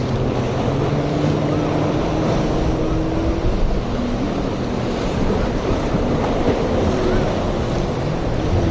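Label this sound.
motor yacht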